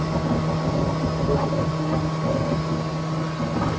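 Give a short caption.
Bambu Lab X1 Carbon 3D printer running a print, standing on a concrete slab over foam: a steady low hum with a few fainter higher tones and shifting mechanical noise from the moving print head.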